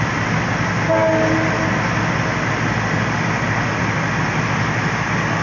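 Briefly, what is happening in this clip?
Several antique fire engines running their engines hard to drive their pumps, a steady drone mixed with the hiss of water streams spraying from their deck guns.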